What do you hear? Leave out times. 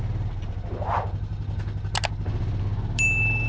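A short animal call.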